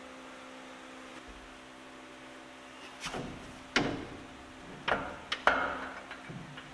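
A run of about seven sharp knocks and clanks, starting about three seconds in, as heavy suspension hardware and tools are handled while the truck's rear leaf spring is put back together. A faint steady hum lies underneath.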